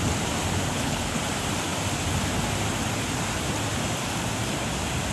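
Wind blowing through palm fronds and bushes, a steady rushing hiss, with a short gust buffeting the microphone near the start.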